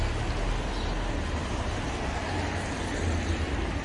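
Steady city street noise with a deep, fluctuating rumble underneath.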